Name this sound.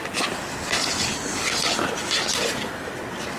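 trading cards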